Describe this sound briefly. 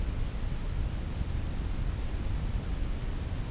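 Steady background noise: an even hiss with a heavier low rumble, unchanging, with no other sound.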